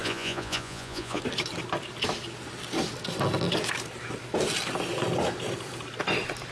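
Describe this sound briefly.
A sheet of sandpaper being folded, creased and wrapped around a small wooden sanding block by hand: irregular crinkles, scrapes and light clicks.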